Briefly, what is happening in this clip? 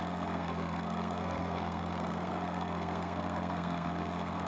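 Allis-Chalmers WD45 tractor's six-cylinder diesel engine running steadily under load as it pulls a plow through the ground.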